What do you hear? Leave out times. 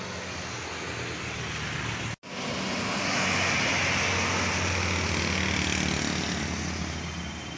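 Road traffic on a hill road: motorcycles and heavy vehicles passing, with engines running and tyres on asphalt.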